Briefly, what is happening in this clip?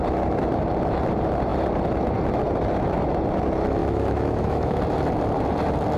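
Motorcycle riding at road speed: heavy wind noise on the bike-mounted microphone over the KTM 950 SMR's V-twin engine.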